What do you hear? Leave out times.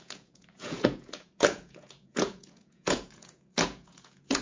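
Crunchy slime with bits of bag mixed in, kneaded and squeezed by hand, crackling and crinkling. After two short squeezes and a brief pause it crackles almost continuously.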